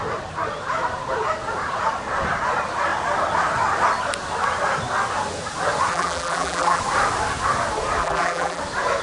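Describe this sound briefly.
Many shelter dogs barking and yelping together, their barks overlapping without a pause.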